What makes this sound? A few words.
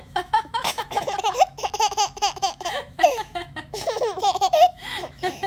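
baby laughter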